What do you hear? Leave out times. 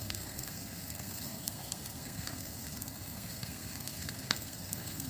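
Wood-and-bamboo funeral pyre burning, with a steady rush of flame and a few scattered sharp crackles.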